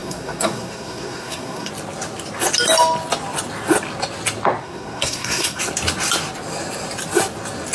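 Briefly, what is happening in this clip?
Chopsticks clicking and clinking against glass rice bowls and ceramic plates during a meal, in small scattered taps.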